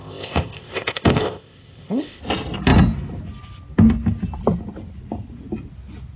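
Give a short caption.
Spare axle shaft knocking and clunking against metal and hard rubber as it is pushed into rubber clamp mounts: about ten sharp thunks in quick succession.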